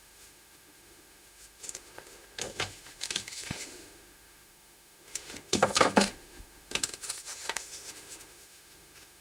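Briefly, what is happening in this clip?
Hands handling foamiran (foam sheet) petals while gluing a craft flower: three short bursts of rustling and crinkling.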